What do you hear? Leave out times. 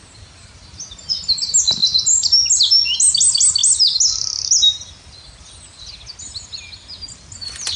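Songbirds singing in rapid high trills over a faint low rumble of outdoor ambience, in two spells.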